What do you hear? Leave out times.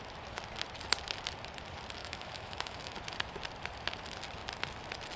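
Campfire of birch bark, twigs and split logs crackling as it catches, burning wet wood.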